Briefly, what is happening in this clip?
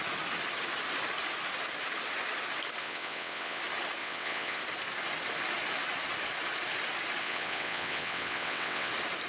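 Heavy rain falling steadily in a thunderstorm.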